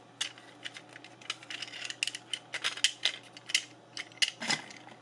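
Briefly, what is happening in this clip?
Clicking, rattling and rubbing of 3D-printed plastic gears, levers and sliding parts on a print-in-place toaster test model being worked by hand.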